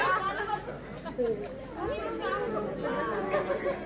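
Indistinct chatter: several people talking at once, their voices overlapping.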